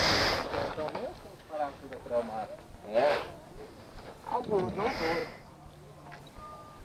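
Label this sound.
motorcycle engine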